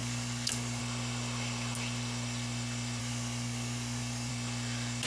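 Hot air rework station running with a steady low hum while it heats a flash BIOS chip on a hard drive circuit board to melt its solder and desolder it. Two sharp clicks from the metal tweezers at the chip come about a second in and near the end.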